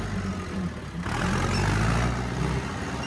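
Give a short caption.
Massey Ferguson 290 tractor's four-cylinder diesel engine running as the tractor is driven. Its note rises and falls several times with the revs.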